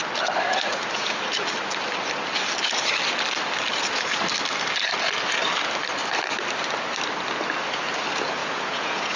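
Rustling and scattered sharp clicks of someone rummaging to get food out, with a denser cluster of clicks about four and a half to six and a half seconds in.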